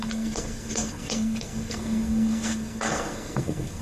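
Light, sharp clicks and taps from small fly-tying tools being handled and set down, about seven in all and irregularly spaced, over a faint steady low hum.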